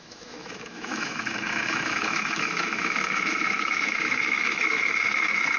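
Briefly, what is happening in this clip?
Model train running along the layout track.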